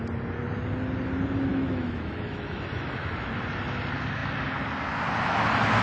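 Twin-engine jet airliner at takeoff power, a steady rushing jet roar with a faint low hum, as it rotates and lifts off. The noise swells louder and brighter about five and a half seconds in.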